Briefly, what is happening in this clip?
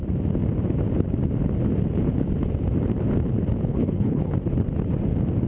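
Steady rush of wind and road noise from a Jeep Rubicon driving at speed on pavement, with heavy wind buffeting the microphone.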